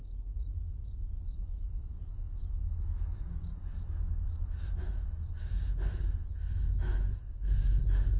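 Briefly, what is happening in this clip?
Horror-film soundtrack: a low rumbling drone with faint crickets chirping.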